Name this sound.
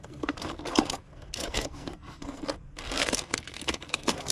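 toy cars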